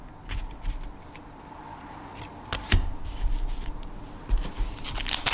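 Digimon trading cards being handled and laid down on piles on a playmat: soft slides and light taps, a sharper tap about three seconds in, and a quick cluster of clicks near the end.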